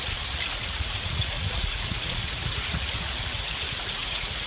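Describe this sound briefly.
Shallow creek running and trickling steadily.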